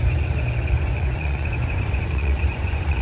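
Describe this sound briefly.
Large truck engines idling, a steady low rumble that stays even throughout, with a steady high-pitched tone above it.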